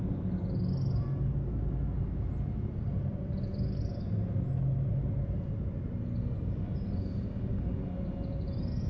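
Birds calling, short high chirps repeating every second or two, over a steady low rumble.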